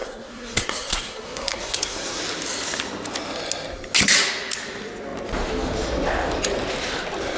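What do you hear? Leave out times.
Scattered single sharp clicks and cracks of airsoft fire around the hall.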